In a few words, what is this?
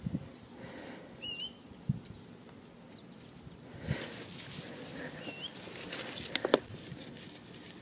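bird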